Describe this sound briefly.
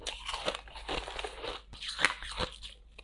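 Crushed ice being chewed close to the microphone: a dense, irregular run of crisp crunches and cracks.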